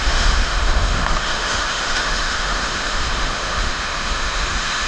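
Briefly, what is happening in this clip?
Rushing river water, a steady noisy rush with a heavy low rumble of wind on the microphone.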